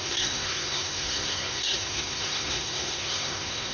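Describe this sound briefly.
Onion, garlic and leek sizzling in hot vegetable oil in a cast-iron kazan, a steady hiss, while a metal utensil stirs them, scraping and clicking against the pot about half a dozen times.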